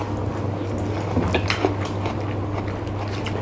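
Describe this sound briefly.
Close-up eating sounds of chilli chicken legs and fried rice eaten by hand: wet chewing, smacking and biting, with fingers squishing rice on the plates.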